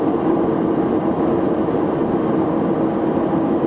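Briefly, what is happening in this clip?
Twin turboprop engines of a King Air 200 heard from inside the cockpit, running at low power during the rollout and taxi after landing: a steady drone with one strong steady hum.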